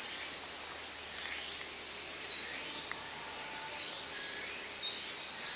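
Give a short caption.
Chorus of singing insects, crickets or their kin: one steady high-pitched trill without a break, with scattered short chirps higher up.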